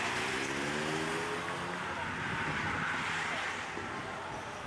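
Street noise with a car engine passing during the first two seconds, over a steady traffic hiss and some background voices.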